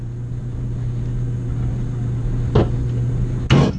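Hammer tapping a screwdriver held against the metal sleeve of a new pool pump shaft seal, driving the seal into the seal plate: a lighter tap about two-thirds of the way through, then a sharp, louder strike near the end. A steady low hum runs underneath.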